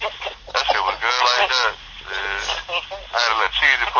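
People's voices, laughing and talking indistinctly.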